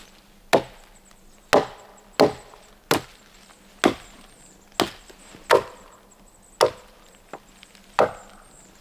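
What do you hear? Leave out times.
Wood being chopped with a blade.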